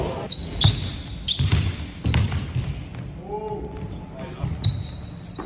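Basketball bouncing on a hardwood gym floor in irregular thumps, with brief high sneaker squeaks. Players' voices call out at the very start and again about three and a half seconds in.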